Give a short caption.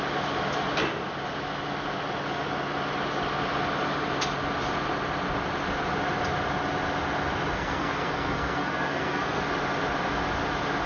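Diesel locomotive engine idling steadily with a constant hum. It is heard through a camcorder's built-in microphone.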